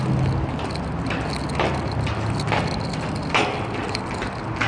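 Footsteps going down steel open-grating stair treads: about five sharp, uneven knocks on the metal.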